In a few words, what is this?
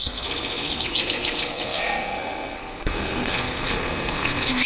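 bird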